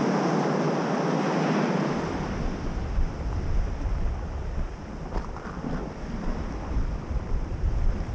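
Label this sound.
ocean waves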